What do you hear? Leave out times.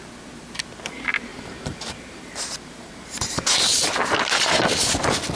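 Sheets of printer paper being handled and turned: scattered light rustles and clicks.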